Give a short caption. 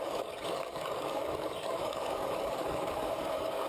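On-board sound of a radio-controlled 4x4 truck driving over gravel.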